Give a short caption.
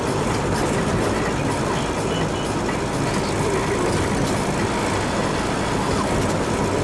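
Steady engine and road noise inside the cab of a Mercedes 208 D diesel van on the move.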